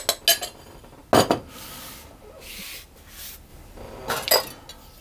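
Glass bowls and a spoon knocking and clinking as flour and icing sugar are tipped into a mixing bowl, the loudest knock about a second in, with a faint soft hiss of powder pouring between the knocks.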